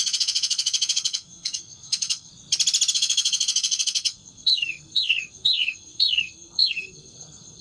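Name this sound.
shrike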